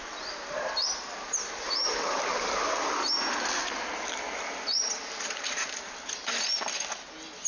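A bird repeating short, high chirps that hook upward, scattered irregularly through, over steady outdoor background noise. One sharp knock sounds about two-thirds of the way in.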